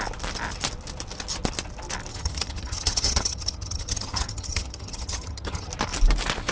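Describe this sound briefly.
Plastic Lego pieces clicking and rattling as a Lego engine model is pulled apart by hand.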